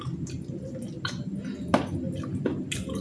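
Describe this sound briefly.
Close-up mouth sounds of eating chicken feet by hand: chewing and sucking the meat and skin off the bones, with wet smacks and scattered clicks.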